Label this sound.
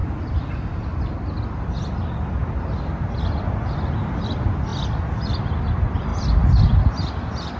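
bird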